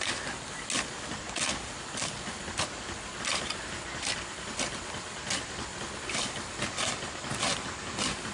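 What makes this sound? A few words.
hoe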